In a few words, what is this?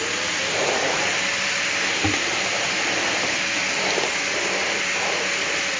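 vacuum cleaner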